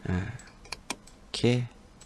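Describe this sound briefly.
Computer keyboard keystrokes: separate, irregular key clicks while text is entered into a text editor.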